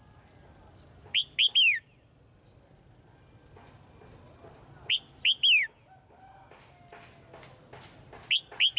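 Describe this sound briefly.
Red-whiskered bulbul giving sharp chirping calls.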